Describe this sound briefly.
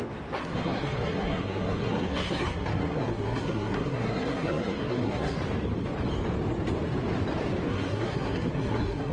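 New York City subway train pulling out of an elevated station.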